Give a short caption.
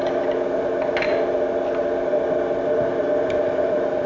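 Steady multi-tone machine hum from a chewing gum tester, broken by a few sharp clicks as metal parts of the test station are handled and fitted.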